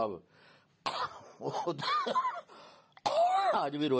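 A man coughing and clearing his throat, two harsh bouts about a second in and again just after three seconds, mixed with bits of voiced speech.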